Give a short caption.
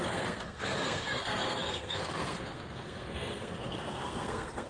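Traxxas Bigfoot RC monster truck driving over loose gravel.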